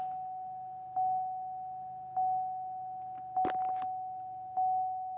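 Car dashboard warning chime dinging at an even pace, one fading ding about every 1.2 seconds, over a 2001 Chevy Malibu's engine idling just after a start at just under 900 RPM. A single knock about two thirds of the way through.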